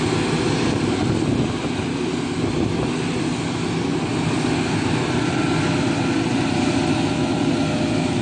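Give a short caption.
Combine harvester running steadily under load, its Slavyanka UAS two-drum stripper header stripping standing wheat; a loud, even machine noise with a steady engine hum.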